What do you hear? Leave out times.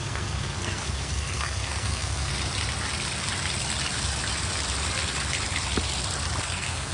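Steady outdoor background noise: a low rumble and a high hiss, with a few faint short chirps and soft clicks scattered through it.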